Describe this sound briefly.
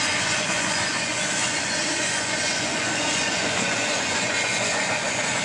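Steady rolling rumble of a passing double-stack container freight train, its wheels on the rails, heard from inside a moving car and mixed with the car's own road noise.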